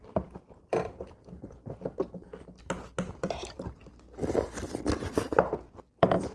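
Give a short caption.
Tableware clatter during a family meal: a metal ladle and spoons clinking against a stainless steel pot and ceramic bowls as noodle soup is served, chopsticks clicking, and eating sounds, with brief low voices.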